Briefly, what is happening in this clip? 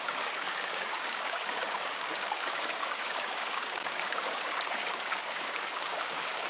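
Stream water running in a steady, even rush, mostly a bright hiss with very little deep rumble.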